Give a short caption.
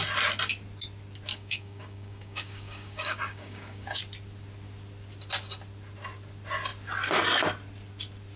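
Small handling noises at a workbench: light clicks, taps and scrapes as a wooden stick works five-minute epoxy into the break of a model glider wing.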